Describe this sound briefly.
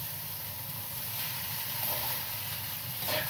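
Rice noodles stir-fried in a metal wok over a gas burner: light frying sizzle.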